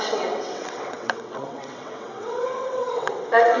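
Speech in a reverberant church trails off into a pause of about three seconds with a few faint clicks; late in the pause a short voice-like whine rises and falls, and then speech starts again.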